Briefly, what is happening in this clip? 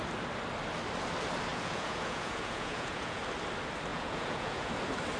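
Sea surf washing over a rocky shore: a steady, even rush of noise with no breaks.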